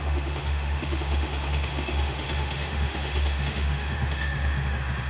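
Low, pulsing engine rumble of a vehicle, steady in level throughout.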